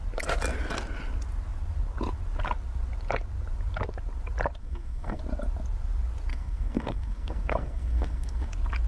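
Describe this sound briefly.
Close-miked drinking sounds from a plastic cup.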